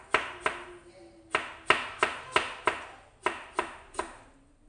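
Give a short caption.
Kitchen knife slicing fresh bamboo shoots into thin strips on a cutting board.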